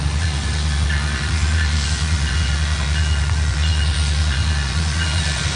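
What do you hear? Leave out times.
Union Pacific diesel locomotives approaching at the head of a passenger-car train, giving a steady low engine drone throughout.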